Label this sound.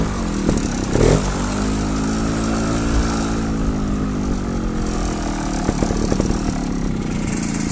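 motorcycle engine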